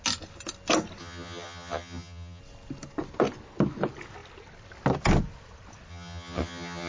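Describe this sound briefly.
Metal clicks and knocks of hydraulic hose quick-connect couplings being handled and pushed onto their fittings as a detachable propeller unit is hooked up to the truck. A series of short, irregular clacks, the loudest one late on.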